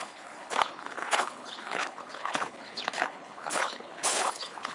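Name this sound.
footsteps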